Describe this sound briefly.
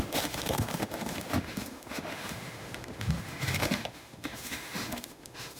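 A cardboard shipping box being handled and torn open, with irregular tearing, crinkling, scrapes and knocks.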